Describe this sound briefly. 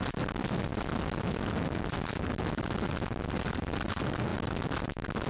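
Steady, loud rush of wind over a motorcycle-mounted camera's microphone at road speed, mixed with tyre noise on a wet road, with a constant crackle of small hits on the microphone.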